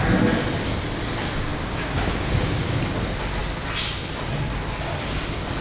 Ln., Sec., Heping E. Rd., Da’an Dist. - Construction Sound
Traffic Sound, Construction Sound, Building site, Building demolition renovation
Sony PCM D50+ Soundman OKM II